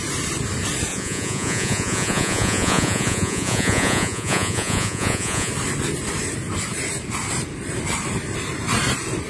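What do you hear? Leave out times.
Many hand-held saites, gunpowder-packed cardboard-tube rockets, hissing at once as they spray sparks: a loud, continuous hiss broken by frequent sharp cracks.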